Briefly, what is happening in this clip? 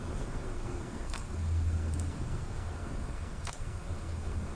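Computer mouse clicking irregularly, about fifteen sharp clicks spread over the stretch, over a low steady background hum.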